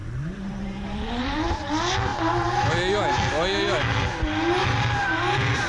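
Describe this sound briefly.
Drift cars' engines revving hard on and off the throttle, the pitch climbing and dropping again and again, with tyres squealing as they slide through the corner.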